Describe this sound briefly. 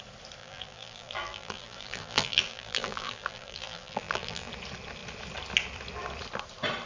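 Puppies eating softened kibble from a stainless steel feeding pan: wet lapping and chewing with irregular clicks and clinks of kibble and paws against the metal.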